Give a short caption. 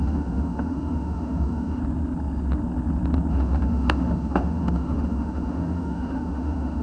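Steady low rumble of wind and road vibration on a bicycle-mounted camera as the bike rolls along a tarmac street, with scattered sharp clicks and rattles.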